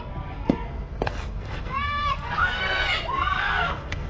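A pitched softball pops into the catcher's mitt with a sharp snap about a second in. From about two seconds on, girls' high-pitched voices yell and cheer from the field and dugout.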